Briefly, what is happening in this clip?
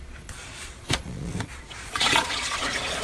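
Engine coolant pouring from a plastic bucket through a funnel into a jug, splashing and trickling.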